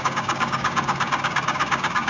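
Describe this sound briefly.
Scroll saw running steadily, its blade stroking rapidly up and down as it cuts a circle through a block of wood, over a constant motor hum.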